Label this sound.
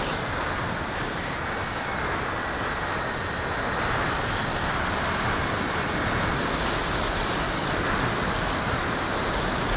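wind noise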